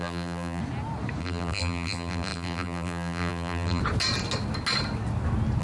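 Outdoor ambience with faint voices, broken by a few sharp clinks, the two loudest about three and a half and four and a half seconds in.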